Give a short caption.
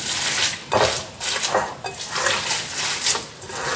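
Hands squeezing and tossing a wet shredded-vegetable dumpling filling in a glass bowl.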